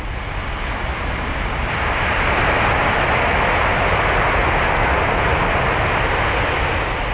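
Surf on a beach: a wave breaking swells about one and a half seconds in and washes on for several seconds before fading, over a steady low rumble of wind on the microphone.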